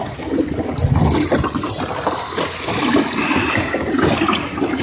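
Water gurgling and trickling along the hull of a small sailboat running off the wind, with a few small knocks.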